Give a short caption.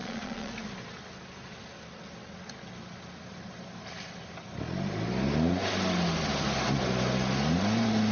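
Off-road 4x4 engines working through deep mud.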